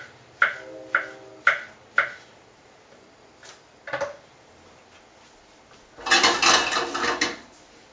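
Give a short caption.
Kitchen clatter.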